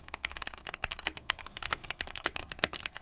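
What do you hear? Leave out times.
KBD8X MKII mechanical keyboard with Alpaca linear switches on a brass plate and GMK keycaps, typed on fast and continuously: a dense stream of keystroke clacks.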